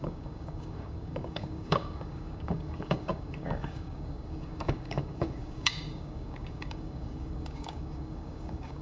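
Scattered clicks and light knocks as rubber feet and the bottom plate are pressed onto an old plastic Singer sewing machine foot pedal, with the sharpest click about six seconds in. A steady low hum sits underneath.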